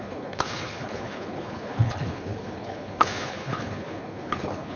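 Badminton racket strikes on a shuttlecock during a rally: three sharp, ringing hits about one to two and a half seconds apart, the middle one the loudest, with dull thumps of players' feet landing on the court between them, in a quiet hall.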